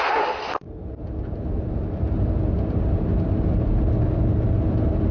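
Steady low rumble of a moving vehicle heard from inside its cabin, with a faint steady hum, fading up about half a second in after a brief loud noisy sound cuts off.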